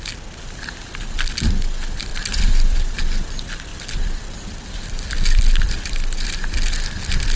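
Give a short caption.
Lake-effect blizzard wind gusting in waves, rumbling on the microphone, with a fine crackle throughout.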